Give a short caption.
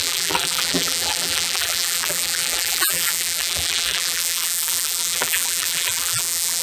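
Smoked snook sizzling as it fries in melted butter with garlic and chili in a frying pan, a spatula moving in the pan.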